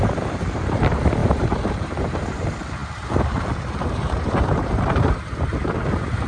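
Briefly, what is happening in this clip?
John Deere LA tractor's two-cylinder engine running steadily as the tractor is driven.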